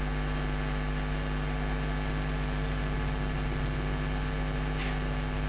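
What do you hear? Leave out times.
Steady electrical mains hum in the recording, with a thin high-pitched whine over it.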